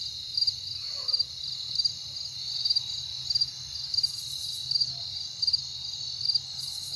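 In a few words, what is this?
cricket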